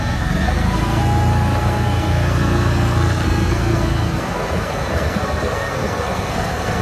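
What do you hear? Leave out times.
Golf cart driving along.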